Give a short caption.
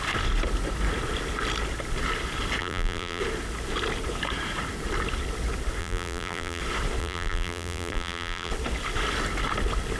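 Kayak paddle strokes.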